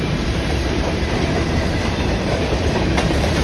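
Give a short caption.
Freight train of covered hopper cars rolling past, a steady, loud rumble and clatter of steel wheels on the rails.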